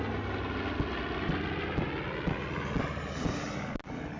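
B-25 Mitchell bomber's twin radial engines running loud as it passes low overhead. From about a second in, a regular sharp thump comes in about twice a second.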